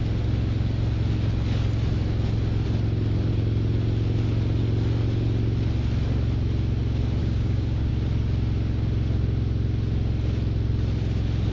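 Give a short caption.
Harley-Davidson Street Glide's V-twin engine running steadily at cruising speed, heard from on the motorcycle.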